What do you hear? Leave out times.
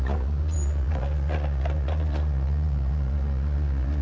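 Heavy-equipment engine running steadily at a constant speed.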